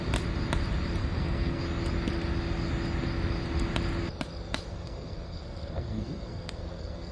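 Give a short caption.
Crickets chirping in a steady, continuous trill, with a low hum in some stretches and occasional light clicks.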